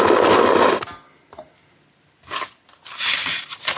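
Paper pages of a paperback magazine being handled and turned: a loud rustle in the first second, then a quieter rustle near the end.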